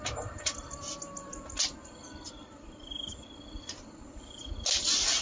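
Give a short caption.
Steel tape measure being pulled out and handled while a doorway is measured.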